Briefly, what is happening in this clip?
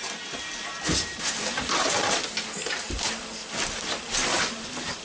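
Footsteps and the rustle of a large duffel bag as it is carried across a room: soft, irregular knocks with brushing and rustling between them.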